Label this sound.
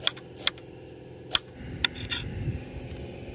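clicks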